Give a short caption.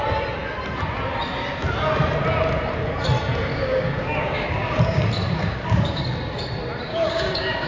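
Basketball bouncing on a hardwood gym floor during play, with shouting and chatter from players and spectators, all echoing in the large gym.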